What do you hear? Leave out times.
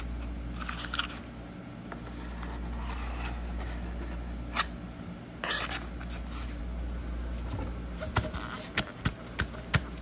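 Sandpaper worked by hand against the edge of a homemade RC snowmobile body shell: a few short, scattered rasps over a steady low hum.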